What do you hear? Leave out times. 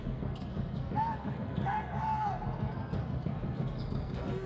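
Courtside sound of a basketball game in an arena hall: the ball dribbling, sneakers squeaking on the hardwood and voices in the hall.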